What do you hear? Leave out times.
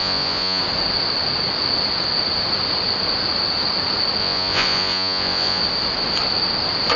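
Night insects, likely crickets, singing one steady high-pitched note without a break.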